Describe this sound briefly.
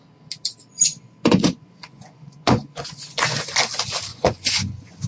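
Hands opening a trading-card hobby box.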